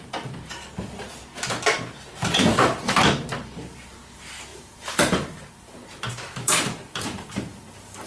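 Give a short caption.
Scattered clicks and knocks from handling a microwave oven's door and swung-out front control panel while its door interlock switches are tested.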